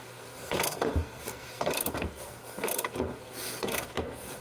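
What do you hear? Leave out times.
Hand ratchet and socket working a tight seat-mounting bolt.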